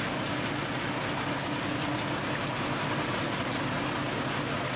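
Coach bus engine idling steadily.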